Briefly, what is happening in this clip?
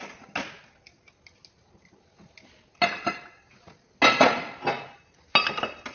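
Sheet steel clanking and rattling as it is handled, in a string of short metallic clatters, some of them ringing.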